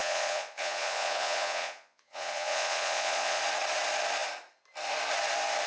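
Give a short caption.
Two small brushed hair-dryer motors spinning small plastic propellers at full power, a very noisy, steady whirring buzz.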